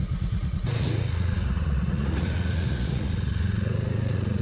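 Honda CB500X parallel-twin engine idling with an even pulse, then, about a second in, the bike is ridden off under power and the engine note rises as it speeds up.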